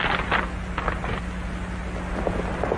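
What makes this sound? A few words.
horse hooves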